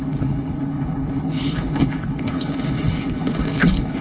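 Fishing line snapping on a bottom snag: one sharp snap about four seconds in, after faint small ticks over a low steady hum. The lost rig is a drop shot.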